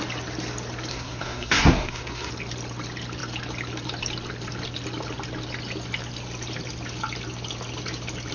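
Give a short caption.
Reef aquarium water circulation: water trickling and splashing through the filtration over a steady low pump hum.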